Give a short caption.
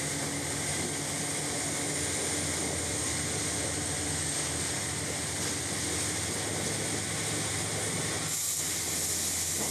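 Locomotive-hauled passenger train running along the track, heard from an open coach window: a steady rumble of wheels on rails with wind, over a low steady hum.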